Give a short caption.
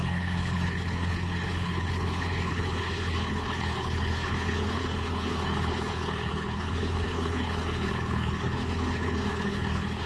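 Mahindra 3525 tractor's three-cylinder diesel engine running steadily as it works a box blade through dirt.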